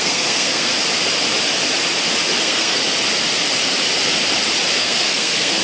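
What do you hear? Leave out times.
Steady rush of a fast-flowing stream's water.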